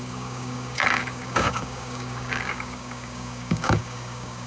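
A few sharp light clicks and taps from handling a small gold chain necklace and pendant, loudest about a second in and as a quick pair near the end, over a low steady hum.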